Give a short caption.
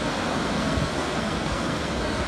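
Sea surf breaking on a sandy, rocky beach: a steady wash of waves.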